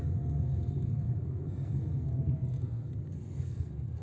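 Steady low rumble of a car driving slowly, heard from inside the cabin, with a faint thin whine over it for the first couple of seconds that fades away.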